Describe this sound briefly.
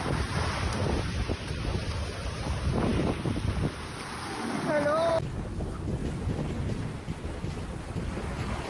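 Sea waves washing on a beach, swelling and easing in irregular surges.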